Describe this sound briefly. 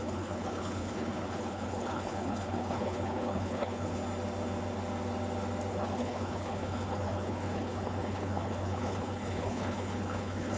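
A machine's steady hum with several fixed tones, like a small motor or pump running.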